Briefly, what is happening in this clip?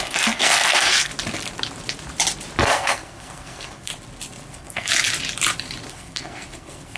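Clear plastic bags crinkling and rustling as packaged items are rummaged through in a cardboard shipping box, with now and then a sharp knock of packages being moved.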